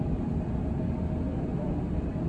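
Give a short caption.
Seoul Subway Line 2 train running out of a station, heard from inside the front car: a steady rumble of wheels and car body with a faint motor whine that slowly shifts in pitch.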